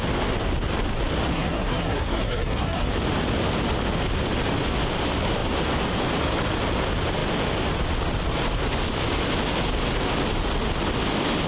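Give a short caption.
Steady wind and ocean surf, with a low rumble of wind on the microphone.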